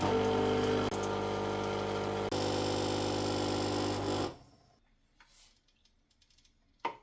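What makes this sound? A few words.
espresso machine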